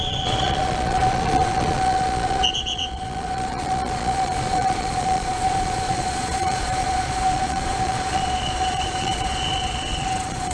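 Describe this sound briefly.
Passenger trains running past: a steady rumble of rail noise under a constant humming tone.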